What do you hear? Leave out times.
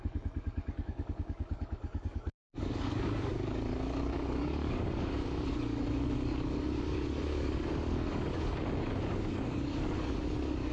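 Enduro motorcycle engine running steadily while being ridden.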